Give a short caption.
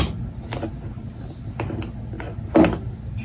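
Fingers working at the white plastic spout cap of a carton of Egg Beaters liquid egg.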